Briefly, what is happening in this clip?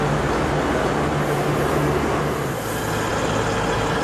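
A diesel locomotive-hauled V/Line passenger train approaching and running through a station.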